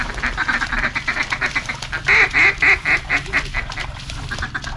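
Duck quacking: a rapid chatter of short notes, then a loud, evenly spaced run of quacks about two seconds in that tapers off.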